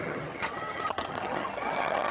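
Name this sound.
crowd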